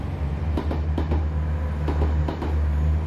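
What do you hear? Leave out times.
Diesel multiple unit express train passing through a station at speed without stopping: a low, steady diesel engine drone with wheels clicking over rail joints.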